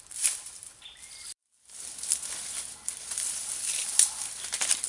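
Footsteps in rubber boots crunching and rustling through dry leaf litter, twigs and brush, in irregular crackles. The sound drops out completely for a moment about one and a half seconds in.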